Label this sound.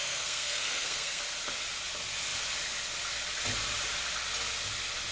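frying food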